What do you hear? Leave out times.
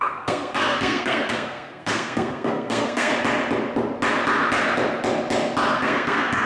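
Cobbler's hammer striking the bottom of a Goodyear-welted boot held on a shoe jack.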